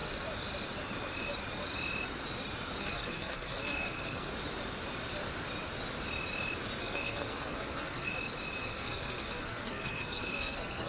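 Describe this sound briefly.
Insects singing in a continuous chorus: a steady, rapidly pulsing high trill, with fainter intermittent chirps lower in pitch.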